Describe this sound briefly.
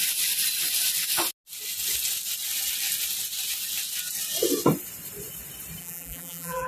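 Marinated chicken pieces shallow-frying in hot oil in a pan.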